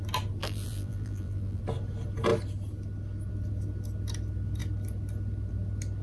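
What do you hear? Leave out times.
Plastic LEGO pieces clicking as they are handled and pressed together.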